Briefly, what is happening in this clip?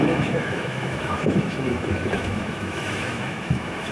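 Indistinct murmur of voices and rustling in a large hall, with a few sharp clicks and knocks from people and instruments settling.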